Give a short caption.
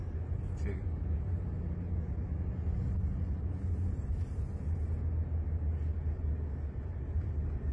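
Road noise inside the cabin of a moving Jaguar I-Pace Waymo robotaxi: a steady low rumble of tyres on the road, with no engine note because the car is electric.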